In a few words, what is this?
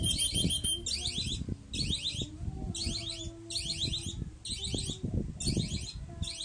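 whistle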